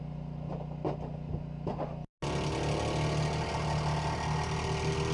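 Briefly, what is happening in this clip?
A steady machine drone, like an engine running, with scattered sharp knocks over it.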